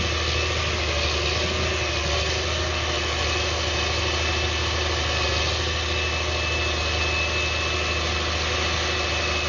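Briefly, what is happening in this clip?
Caterpillar Challenger MT765C rubber-tracked tractor's diesel engine running steadily under load as it pushes soil with a front-mounted dozer blade, with a steady whine over the engine.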